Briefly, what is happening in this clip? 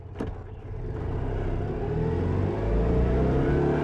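1981 Citroën 2CV's air-cooled flat-twin engine pulling the car through the gears, heard from the cabin.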